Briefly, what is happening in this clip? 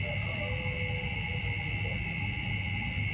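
A steady chorus of tropical insects.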